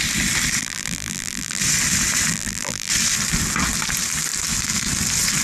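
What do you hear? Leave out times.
Sausage patties and eggs sizzling in a frying pan on a small wood stove.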